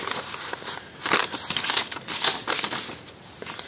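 Paper banknotes and cash envelopes being handled: rustling and crinkling in short bursts, with a sharp tap about two and a half seconds in.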